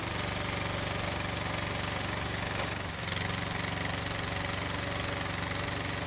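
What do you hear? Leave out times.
Engine of a Dando Terrier 2002 tracked drive-sampling drilling rig running steadily as the rig is driven.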